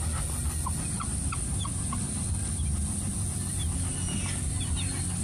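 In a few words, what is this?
chicken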